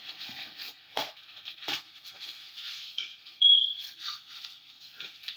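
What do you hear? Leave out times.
Light rubbing and scraping as a wooden chopping board is handled and wiped with a cloth.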